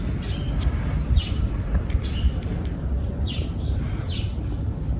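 Small birds chirping in short, high calls every second or so, faint, over a low steady rumble on the microphone.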